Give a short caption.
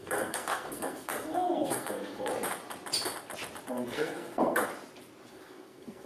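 Table tennis rallies: a plastic ball clicking quickly off bats and the table, in runs broken by short pauses between points.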